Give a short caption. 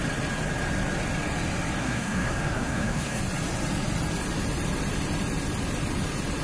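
Fortified rice production-line machinery running with a loud, steady mechanical noise.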